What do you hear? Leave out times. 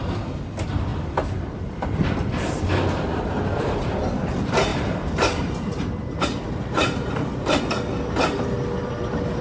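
Container freight train's wagons rolling slowly past, the wheels giving irregular sharp knocks over rail joints above a steady rumble.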